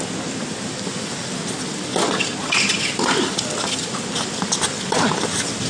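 Tennis ball struck by rackets and bouncing on a hard court during a rally: a string of sharp pops that starts a little over one and a half seconds in.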